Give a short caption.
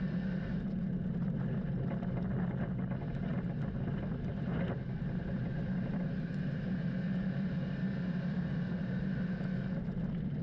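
Dirt-track race car engine running hard and without a break.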